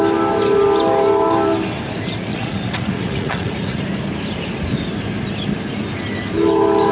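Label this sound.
train horn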